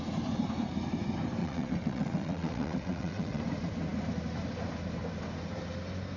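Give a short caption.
Hyundai crawler excavator's diesel engine running steadily.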